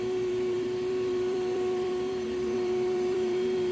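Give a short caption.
Thermwood CS40 CNC router's spindle running at speed with a steady high whine, routing a wood sheet on the bed, over a rougher machine noise that swells and fades.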